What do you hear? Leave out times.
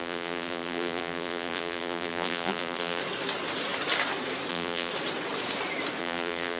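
Forest ambience: a steady high-pitched insect drone held on one pitch over an even hiss, with a few faint scattered clicks.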